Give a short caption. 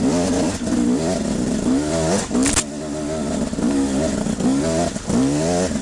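Two-stroke enduro motorcycle engine of a TE 300 being ridden off-road, revving up and down constantly as the throttle opens and closes.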